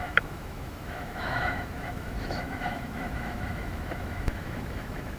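Steady low rumble of wind on the microphone, with a sharp click under half a second in and another about four and a half seconds in as the spinning reel is handled.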